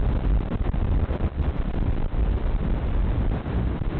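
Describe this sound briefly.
Steady, loud hiss of static in the audio recorded with an analog FPV video feed.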